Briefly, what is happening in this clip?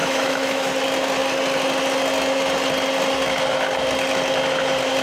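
Electric hand mixer running steadily at one speed, its beaters whisking thin pancake batter in a plastic jug: a constant motor hum with a whine above it.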